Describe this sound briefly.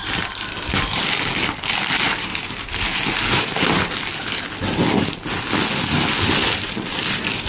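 Plastic mailing bag crinkling and rustling as it is torn open by hand, in irregular bursts of crackle.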